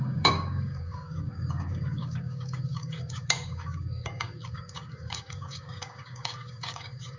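Metal spoon stirring wet gram-flour batter in a steel bowl: soft wet squelching with irregular clicks and knocks of the spoon against the bowl, over a low steady hum.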